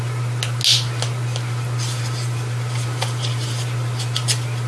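A lip gloss tube handled and opened: one sharp click about a second in, then faint small clicks of handling, over a steady low hum.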